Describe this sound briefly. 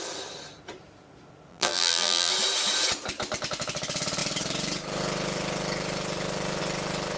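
Nigata NGT5 diesel generator being started: a few clicks.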